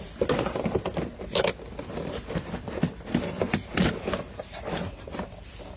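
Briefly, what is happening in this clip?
Plastic battery housing being worked down over a car battery: rubbing and scraping of plastic on plastic with many small clicks and knocks.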